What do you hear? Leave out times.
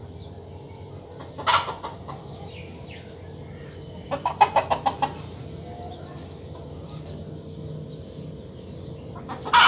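Chickens calling.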